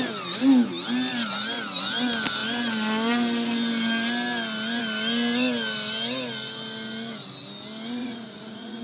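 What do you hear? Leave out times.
Radio-controlled aerobatic model airplane's motor and propeller whining, its pitch rising and falling constantly as the throttle is worked to hold the plane in a nose-up prop-hang hover.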